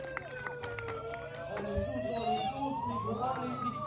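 Handheld megaphone's siren wailing. Its pitch slides slowly down, then rises for about two seconds, then starts falling again.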